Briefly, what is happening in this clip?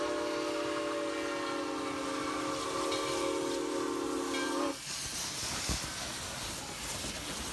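Steam locomotive whistle sounding the grade-crossing signal: two long blasts, one short, one long.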